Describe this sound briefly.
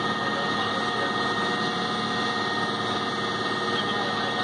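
Aircraft pushback tug's engine running steadily under load, with a steady whine over it.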